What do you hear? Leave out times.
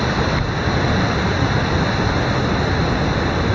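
Steady rushing of a tall mountain waterfall cascading down a rock cliff.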